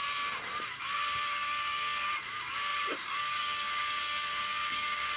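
Small DC gear motors of a line-following robot car kit running with a steady whine, cutting out and restarting a few times as drive shifts between the left and right motor while the optical sensors' calibration pots are turned.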